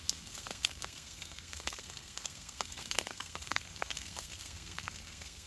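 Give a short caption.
Small twig-and-tinder fire catching, crackling with scattered sharp snaps, over a steady rumble of rain.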